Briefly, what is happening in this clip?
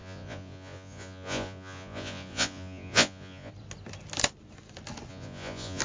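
Old, rotted wooden corner trim board being pulled off the wall by hand: irregular sharp clicks, cracks and knocks as it works loose.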